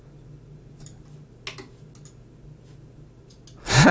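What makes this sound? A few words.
computer mouse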